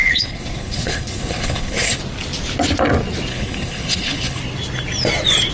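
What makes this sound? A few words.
birds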